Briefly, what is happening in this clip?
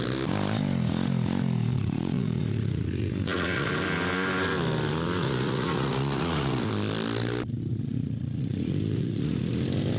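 Two MRF 140 pitbikes' small four-stroke single-cylinder engines revving and accelerating hard in repeated standing starts, the engine note rising and falling over and over, with abrupt cuts between takes.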